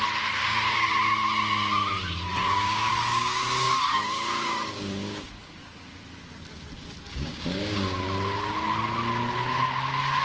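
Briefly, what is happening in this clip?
Old Volvo saloon being drifted: the engine revs up and down while the tyres squeal almost continuously as the rear slides.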